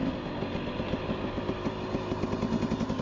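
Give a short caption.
Husqvarna 300 TE's single-cylinder two-stroke engine running under changing throttle.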